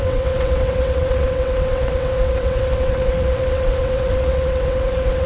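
A loudspeaker under test playing a single steady, mid-pitched test tone with faint overtones, unchanging in pitch and level, over a low rumble.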